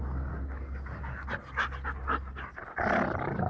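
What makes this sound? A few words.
dog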